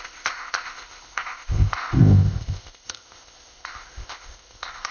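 Chalk tapping and scratching on a chalkboard as words are written: faint, scattered clicks. About two seconds in there is a brief low murmur of voice.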